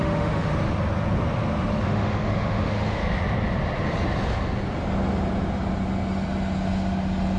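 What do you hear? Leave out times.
Large diesel engines of silage-packing tractors and a silage truck running steadily under load.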